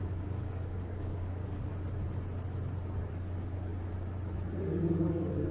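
Steady low hum with faint background noise. About four and a half seconds in, a louder sound with several pitched lines swells and fades over about a second and a half.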